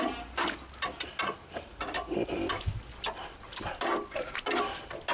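Metal grill tongs clicking against a gas grill's grate and a small bowl as grilled peppers are lifted off, a string of irregular sharp clicks.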